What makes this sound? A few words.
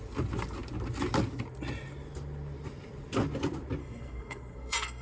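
knocks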